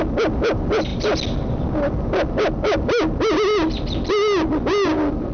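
Great horned owls calling back and forth at the nest: a loud, quick run of short hoots mixed with sharper, higher calls.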